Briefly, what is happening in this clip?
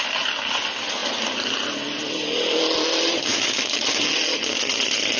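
Mitsubishi Lancer Evolution rally car at full speed on a gravel stage: its turbocharged four-cylinder engine rises and falls in pitch with throttle and gear changes over the hiss of gravel thrown up by the tyres.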